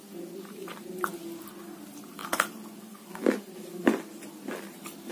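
Sharp, irregular crunches and cracks of hard, chalky grey lumps being bitten or broken, about eight in all, over a steady low hum.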